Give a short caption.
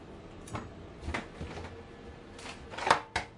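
Kitchen utensils clinking and tapping against ceramic and stainless-steel bowls.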